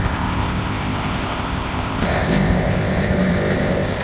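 Off-road 4x4 engine idling steadily, then, about two seconds in, running louder under load as the vehicle pulls a fallen tree off the track with a tow strap, its pitch wavering, with a faint high whine over it; it eases off near the end.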